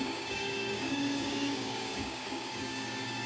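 Home-built 3D printer running mid-print, its stepper motors humming as the print head moves, the tone stepping to a new pitch with each move every half second or so.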